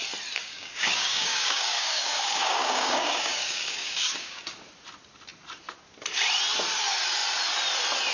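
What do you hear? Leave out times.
Cordless drill/driver driving screws into the plywood core of a boat transom, in three long runs with short pauses between them.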